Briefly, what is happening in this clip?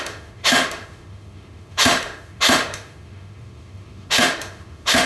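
Snow Wolf airsoft Barrett, an electric gearbox-driven airsoft rifle, firing single shots on semi-auto.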